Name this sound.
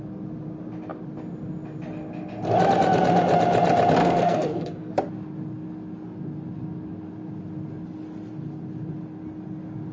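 sewing machine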